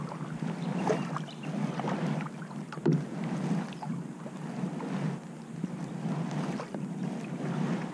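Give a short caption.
Kayak paddle strokes in calm water.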